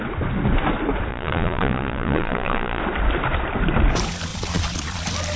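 A hooked bass thrashing and splashing in the water beside a kayak as it is netted, with knocks and clatter of the landing net and gear against the hull and a sharp knock near the end.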